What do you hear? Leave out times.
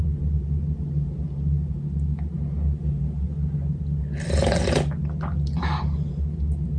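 Close-miked eating of beef bone soup with noodles: chewing with several loud, short mouth noises. Faint clicks of spoon and chopsticks against the bowl come through, over a steady low hum.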